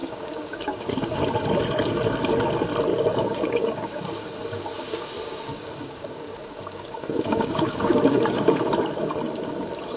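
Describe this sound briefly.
Scuba regulator breathing heard underwater.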